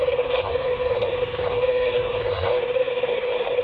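Shortwave standard time and frequency signal received in AM on 15 MHz through a Yaesu portable transceiver's speaker: a steady tone with faint ticks about once a second over receiver hiss. The tone cuts off sharply at the end.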